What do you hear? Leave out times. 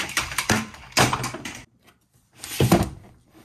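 Hard plastic toy parts and a cardboard toy box being handled: clattering, scraping and clicking in bursts separated by brief silences.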